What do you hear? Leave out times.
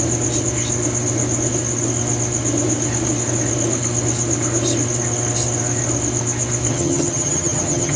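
A cricket trilling steadily on one high note, over a low steady hum.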